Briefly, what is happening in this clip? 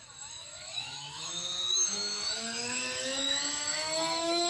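RC plane's electric motor and propeller spinning up.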